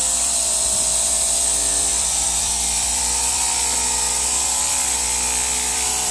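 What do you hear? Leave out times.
Handheld electric barber's massager, strapped to the back of the hand, running with a steady motor hum whose pitch wavers slightly as it is worked over the scalp.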